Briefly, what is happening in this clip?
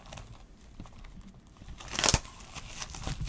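Plastic shrink-wrap being torn and crinkled off a cardboard trading-card box, in irregular rustling bursts.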